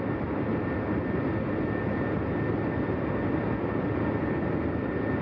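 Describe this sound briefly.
2020 Hyundai Tucson driving at a steady speed: an even rush of tyre, road and engine noise, with a faint steady high whine.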